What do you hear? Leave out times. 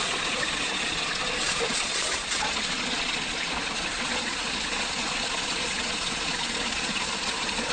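A small rocky creek trickling over stones, a steady watery hiss, with a few brief clicks or knocks along the way.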